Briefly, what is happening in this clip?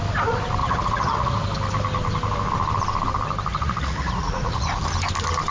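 A chorus of frogs calling at night.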